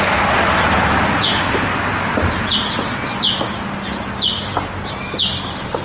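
A bird calling outdoors, a short high note sliding downward and repeated about once a second. Under the first calls a rush of noise fades away over about two seconds, and faint ticks come through now and then.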